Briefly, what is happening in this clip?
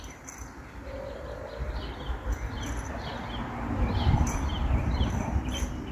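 Small birds chirping over and over in the background, with a few spells of low rumbling on the microphone.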